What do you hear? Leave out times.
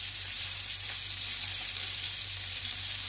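Small whole river fish shallow-frying in hot oil in a pan, sizzling steadily, with a metal spoon moving them about.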